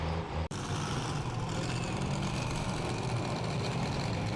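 Diesel truck engine running at a steady pitch, with a sudden brief dropout in the sound under a second in.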